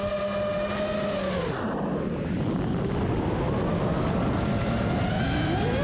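FPV race drone's brushless motors and propellers whining, heard from the onboard camera. The pitch drops sharply about one and a half seconds in as the throttle comes off for a dive, then climbs again near the end as the throttle comes back on, over steady wind rush on the microphone.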